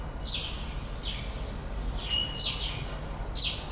Berlin Bürknerstr., backyard window - kids communicating across the backyard
sunny Sunday late morning, conversation of two kids, across the backyard, from one house to the other.
(Sony PCM D50)
Berlin, Germany